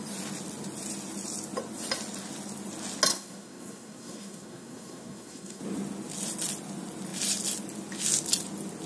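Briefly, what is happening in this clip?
Hands mixing and squeezing coarsely ground dal with moringa leaves and chopped onion in a metal bowl: a dry rustling and crunching.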